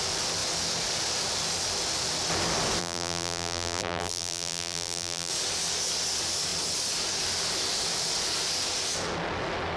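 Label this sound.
spray gun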